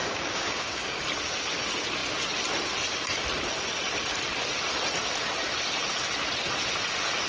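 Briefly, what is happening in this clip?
Duck meat sizzling steadily as it fries in a large aluminium wok.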